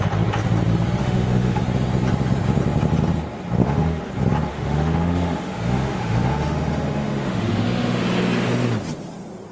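A vehicle engine running and revving, its pitch rising and falling a few times as it pulls away. The engine drops away about eight and a half seconds in.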